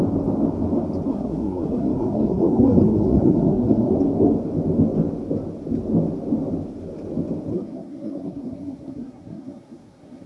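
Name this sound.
thunder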